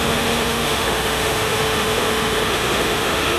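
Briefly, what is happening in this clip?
TimberKing 1220 portable bandsaw mill running steadily, its engine and band blade turning as the sawhead works through a mesquite log, with small shifts in pitch now and then.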